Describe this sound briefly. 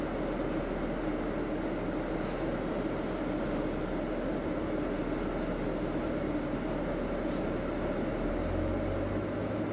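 Steady drone inside a moving air-conditioned city bus: engine, road noise and a constant hum.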